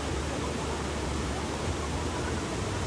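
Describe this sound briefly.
Steady rush of a broad waterfall spilling over a stone wall into a shallow pool.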